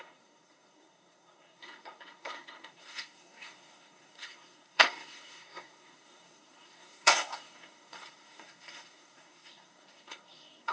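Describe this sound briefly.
Grilling and cooking-utensil sounds.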